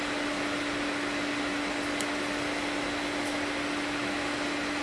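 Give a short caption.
Steady mechanical hum over an even hiss.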